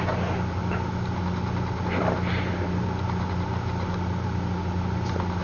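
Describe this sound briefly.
A steady low mechanical hum, like an idling engine, runs throughout. Over it come a few faint rustles and clicks of plastic toy train track pieces being handled and fitted together.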